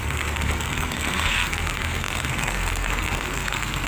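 Steady rain falling on wet pavement, many small drops ticking over a low rumble.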